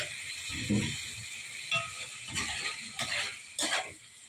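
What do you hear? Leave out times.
Chicken livers and peppers sizzling in a metal pan just after a garlic-and-vinegar mixture is poured in.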